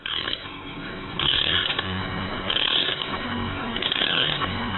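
Hand-cranked wooden gear train of an automaton turning with a steady low whir, broken by four short, rapid ratcheting rattles at an even pace just over a second apart.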